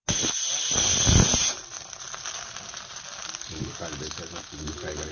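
Cut okra frying in a pan: loud sizzling for about a second and a half, then a quieter steady sizzle with faint voices behind it.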